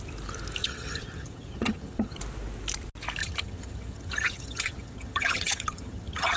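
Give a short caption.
Hands and feet sloshing and splashing in shallow muddy water while groping for fish, in irregular short splashes.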